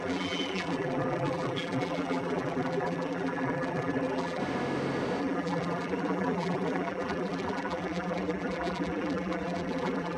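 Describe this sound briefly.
Schiess PBC130 CNC table-type boring and milling machine running.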